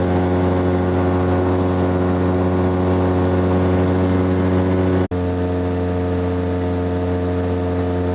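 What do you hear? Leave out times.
Titan Tornado light aircraft's engine and propeller droning steadily in cruise flight, heard from inside the cockpit.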